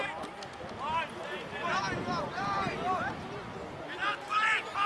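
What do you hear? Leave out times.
Several voices shouting and calling out, overlapping one another, across a rugby pitch during play.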